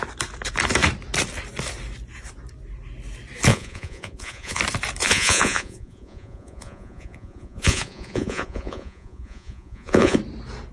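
Plastic snack wrappers and foil being handled and crinkled, with scattered sharp clicks and knocks. Near the end come two faint short beeps.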